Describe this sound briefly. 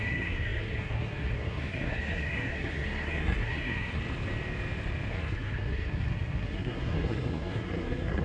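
A vehicle running along a road, with wind rushing over the microphone and engine tones rising and falling.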